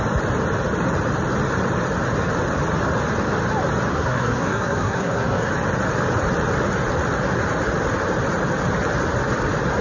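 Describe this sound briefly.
Steady, even rush of a stream's flowing water.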